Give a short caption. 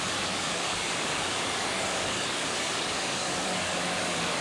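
Multi-engine modified pulling tractor running flat out under load as it drags the weight sled, a loud, steady, harsh roar of engine noise.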